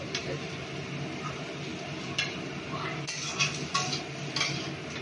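Spatula scraping and knocking against a metal kadai as stir-fried diced vegetables are scooped out, several sharp clinks over a steady hiss.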